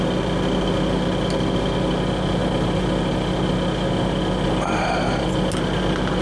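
A steady low mechanical hum, like a fan or other small machine running, with a brief rustle about four and a half seconds in and a sharp click about a second later.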